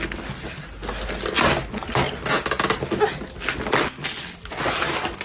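Cardboard mailer box being torn open by hand: a few short, sharp rips with rustling of the packaging between them, the loudest rip about three and a half seconds in.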